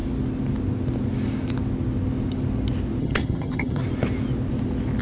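A steady low hum with a few faint clicks from a surgical needle holder at work on foam pipe insulation, and one sharper click about three seconds in.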